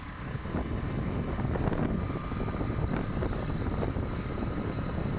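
Steady vehicle running and road noise while travelling along the highway, with wind buffeting the microphone in a continuous low rumble.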